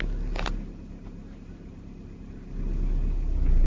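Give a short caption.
Volkswagen car's engine pulling away in first gear as the clutch is let out slowly, heard from inside the cabin as a low rumble.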